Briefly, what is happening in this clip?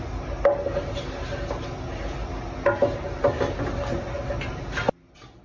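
Wooden spoon stirring in a pot on the stove, knocking against the pot's sides at irregular moments over a steady hum.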